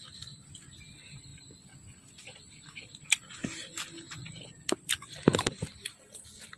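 Machete blade cutting grilled meat against a banana leaf: scattered sharp taps and scrapes, with a louder cluster of clicks about five seconds in.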